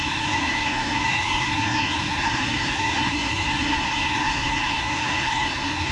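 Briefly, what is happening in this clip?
FPV quadcopter's motors and propellers whining steadily at close range, the pitch wavering slightly up and down as the drone flies.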